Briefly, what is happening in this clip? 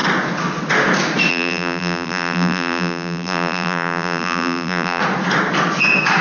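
Table tennis ball clicking sharply and repeatedly against the table and paddles, with a few short high squeaks of sneakers on the wooden court floor.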